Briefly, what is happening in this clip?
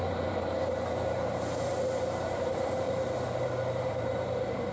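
A train running at the station.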